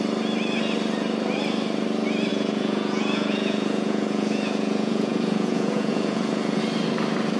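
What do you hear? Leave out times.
A steady engine hum runs throughout.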